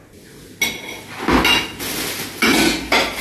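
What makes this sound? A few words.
dishes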